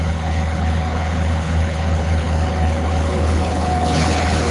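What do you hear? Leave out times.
CAT 299D3 compact track loader's diesel engine running under load as its CIMAF forestry mulcher head spins, a steady low drone with a faint whine.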